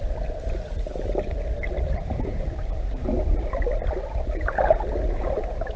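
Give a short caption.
Muffled underwater ambience picked up by a camera underwater: a steady low rumble with scattered faint clicks and swishes.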